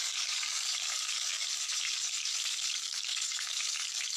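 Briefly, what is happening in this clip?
Stuffed small eggplants sizzling steadily in a little hot oil in a kadhai, shallow-frying.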